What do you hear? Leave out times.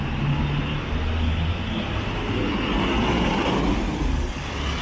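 City road traffic.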